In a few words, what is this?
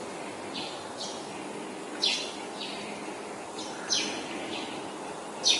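sparrow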